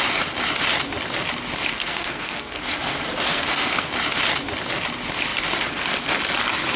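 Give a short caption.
A white food bag and its wrapping crinkling as they are handled: many small crackles.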